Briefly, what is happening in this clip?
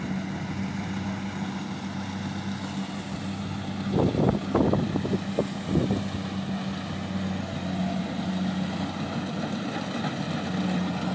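Kubota DC70 combine harvester's diesel engine running steadily at a constant pitch while it harvests rice.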